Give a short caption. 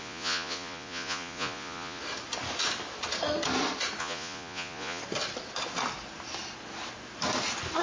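Toy dishes and utensils knocking and clattering against a wooden play kitchen.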